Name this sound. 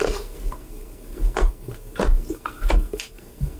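shoe stitching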